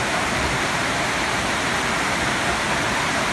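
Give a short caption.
Steady, loud rushing noise that does not change, with no distinct hits standing out.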